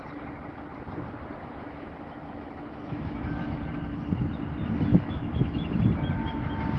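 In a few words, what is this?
locomotive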